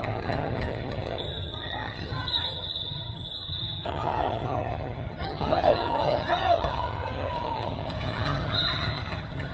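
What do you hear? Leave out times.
Basketball bouncing on a gym's hardwood floor during play, with repeated sharp bounces and short high squeaks, amid the voices of players and onlookers.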